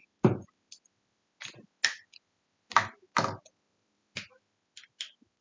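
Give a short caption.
Whiteboard marker tapping and scraping on a whiteboard while writing: about a dozen short, dry clicks and knocks at uneven spacing.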